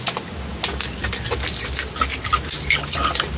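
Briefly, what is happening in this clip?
Close-miked eating sounds: quiet chewing and soft clicks and crackles of a cooked lobster claw's shell being handled as the meat is picked out.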